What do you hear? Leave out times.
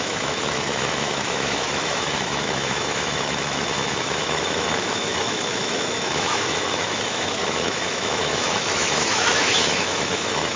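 Heavy rain beating steadily on a tent's fabric, heard from inside.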